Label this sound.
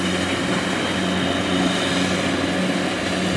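combine harvester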